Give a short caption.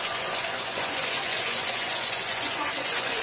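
Battered chicken pieces deep-frying in hot oil in a pan.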